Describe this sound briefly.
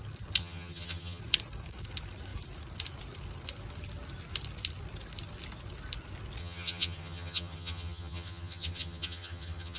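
Wood campfire crackling, with irregular sharp pops and snaps over a low steady rumble of burning.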